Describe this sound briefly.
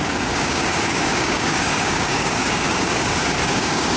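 Mountain stream running over rocks and a small cascade: a steady rush of water.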